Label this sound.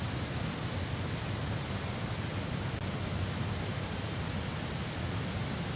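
dam overflow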